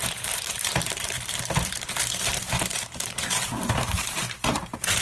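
Plastic packaging of model kit parts crinkling and rustling as it is handled and unwrapped, with a few sharper crackles near the end.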